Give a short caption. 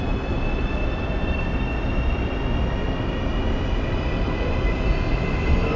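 Electric commuter train accelerating: its traction motors whine in several tones that climb steadily in pitch over the rumble of the running train.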